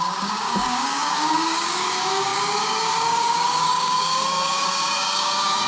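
Zipline trolley pulleys running along a steel cable: a steady rushing whine whose pitch slowly rises as the rider picks up speed.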